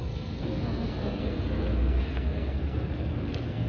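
Street background noise: a low steady rumble of city traffic, with faint voices of passers-by.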